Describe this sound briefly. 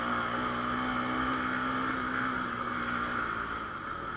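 Bajaj Pulsar 220's single-cylinder engine running as the motorcycle rides along a rough dirt road.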